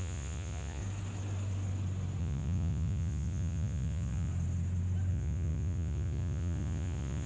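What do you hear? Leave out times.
Bugatti Chiron Sport's quad-turbo W16 engine running steadily at low revs while the car rolls slowly.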